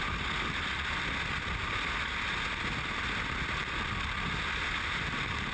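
Loud, steady rush of freefall wind blasting over a helmet-mounted camera's microphone.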